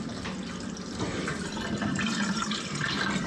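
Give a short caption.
Water poured from a cup, trickling and splashing into a stainless steel sink and down the drain into a newly installed garbage disposal as a leak test. Faint.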